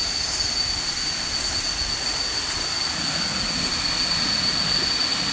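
Forest ambience: a steady high-pitched insect drone, typical of cicadas, holding one unbroken tone over a low rumbling noise.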